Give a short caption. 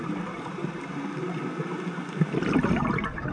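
Scuba diver breathing through a regulator underwater.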